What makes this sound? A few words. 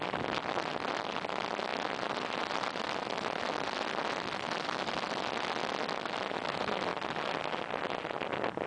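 bicycle and wind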